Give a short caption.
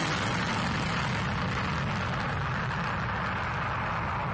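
MiG-27 fighter's single turbojet engine in full afterburner on its takeoff run and climb-out.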